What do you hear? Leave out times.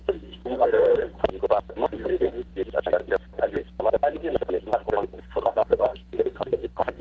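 Speech only: a voice over a telephone line, cut off above the speech range, with a steady low hum underneath.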